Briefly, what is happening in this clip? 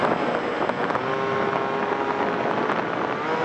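Onboard sound of an FPV Raptor RC plane in flight.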